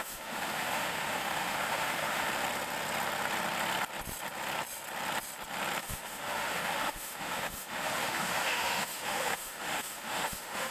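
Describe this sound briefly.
Electric motor spinning a grinding disc on a homemade table-saw arbor, with a short rasp of metal grinding each time a bandsaw blade tooth is pressed against the disc, one tooth after another in a steady rhythm, as the blade is sharpened.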